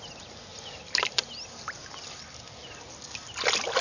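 Shallow pond water splashing and sloshing as hands work a mosquito net used as a fishing net, with a couple of sharp splashes a little after a second in and a louder stretch of splashing near the end.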